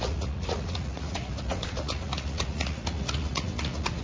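Feet striking a treadmill belt in a steady running rhythm, about four quick footfalls a second, over a low steady rumble.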